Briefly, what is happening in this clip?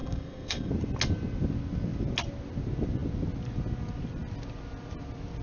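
Pneumatic framing nailer driving 3½-inch nails into pallet wood.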